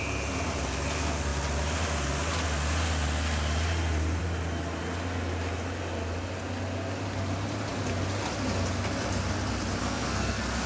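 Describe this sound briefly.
Vehicle engine running with a steady low drone and road noise on a rough dirt mountain track.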